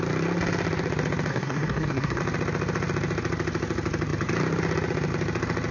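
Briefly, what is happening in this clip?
Junior dragster's single-cylinder engine running at idle.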